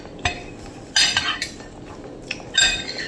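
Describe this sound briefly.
Metal spoon and fork clinking and scraping against a dish of rice during a meal.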